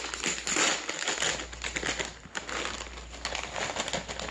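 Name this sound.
chip bag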